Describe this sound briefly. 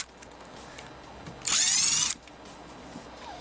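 Cordless drill-driver backing out stainless steel screws from a boat hatch's piano hinge: two short runs of the motor, each rising in pitch as it spins up and dropping as it stops.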